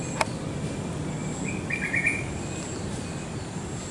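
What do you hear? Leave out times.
Outdoor background noise.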